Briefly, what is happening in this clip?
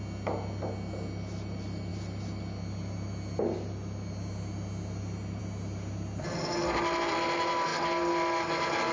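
CNC router spindle with a small endmill milling 10 mm S355MC steel plate.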